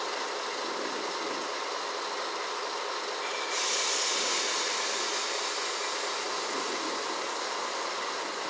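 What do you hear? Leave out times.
DD51 diesel-hydraulic locomotive's twin V12 diesel engines running close by, a steady drone.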